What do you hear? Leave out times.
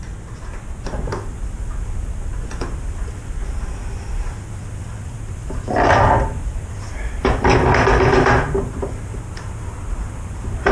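Wooden screws of a bookbinder's lying press creaking as their wooden handles are turned to clamp the book block.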